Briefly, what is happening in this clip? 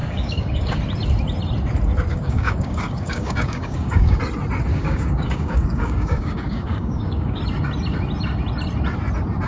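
A dog making high, pitched vocal sounds in several short spells, over a steady low rumble.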